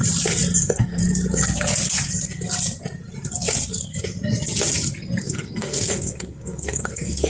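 Fingers mashing and mixing rice with dal on a plate: soft wet squishing strokes about once a second, with one sharp click about one and a half seconds in.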